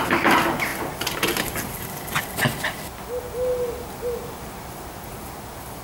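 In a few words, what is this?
dove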